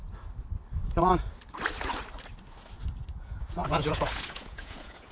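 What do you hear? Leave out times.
Water sloshing around a kayak paddle in shallow river water.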